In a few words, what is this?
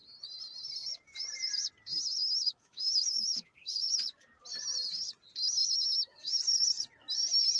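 bird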